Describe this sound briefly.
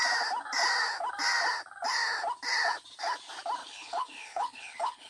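White-breasted waterhen (ruak-ruak) calling.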